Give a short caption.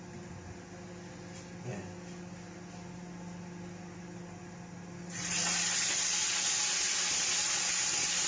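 Salted fish frying in hot oil in a nonstick pan.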